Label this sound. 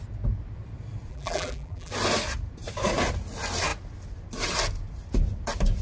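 trowel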